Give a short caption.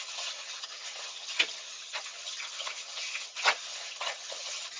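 Hand work on damp earthen clay walls: scraping, rustling and light tapping of a stick and hands on the clay.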